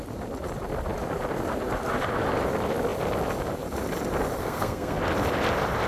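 Loud, steady wind noise buffeting the microphone.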